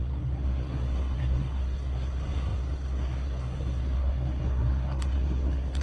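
Motorboat engine running steadily with the boat under way, a loud, even low drone, with wind and water rushing past the hull.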